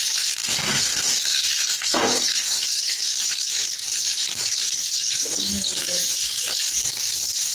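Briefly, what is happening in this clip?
Chopped onion and garlic sizzling as they fry in an aluminium wok, with a metal spatula repeatedly scraping and clacking against the pan as they are stirred.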